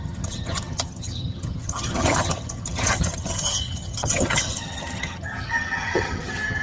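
A rooster crowing near the end, over a few scattered sharp knocks.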